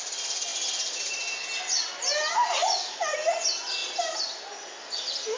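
Small birds chirping repeatedly in short falling notes. A few short gliding vocal sounds lower in pitch come about halfway through.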